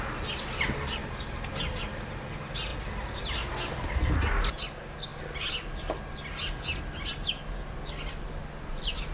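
Small birds chirping repeatedly in short, sharp, falling notes, with a brief louder, lower sound about four seconds in.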